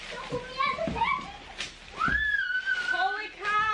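A young child's high-pitched voice calling out without clear words, with a long high call about two seconds in, over the crinkling of a large plastic bag being pulled off the wagon.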